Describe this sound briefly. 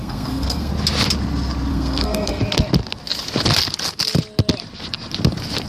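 Low, steady rumble of a car heard from inside the cabin, with sharp clicks and knocks from things being handled close to the phone's microphone.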